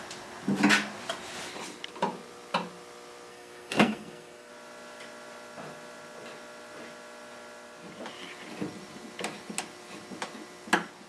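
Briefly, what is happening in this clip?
Irregular sharp knocks and clicks as a glass-paned cabinet door is handled, its new glass scraped clean of glazing compound along the edges with a blade and wiped with a cloth. A faint steady hum runs underneath.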